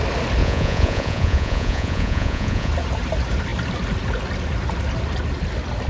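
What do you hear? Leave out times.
Water swishing and lapping in the wash of a canal cruiser passing under electric motor power, with no engine note standing out, and a gusty low rumble of wind on the microphone.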